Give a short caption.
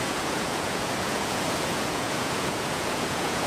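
Whitewater of a waterfall rushing steadily over rock.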